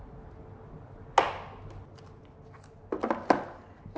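Hard plastic clicks and knocks from hands working on a Xiaomi Mi Robot Vacuum Mop Pro: one sharp click about one and a half seconds in, then a quick run of smaller knocks near the end.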